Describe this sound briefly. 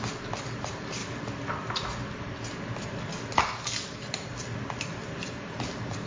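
Small kitchen knife peeling green ambarella fruit, with soft repeated clicks and scrapes of the blade, and a few louder clinks and knocks against the dishes, over a steady low hum.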